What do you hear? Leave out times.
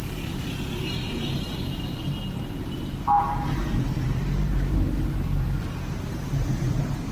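Motorcycle riding through city traffic: a steady low engine and road rumble.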